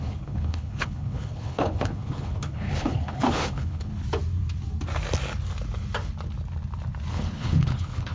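Rustling and crinkling with scattered knocks and clicks as someone climbs up and handles things, over a low steady hum. The sharpest knocks come about one and a half and three seconds in.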